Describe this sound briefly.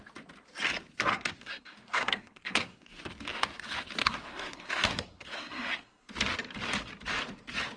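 Debris being disturbed in an abandoned building.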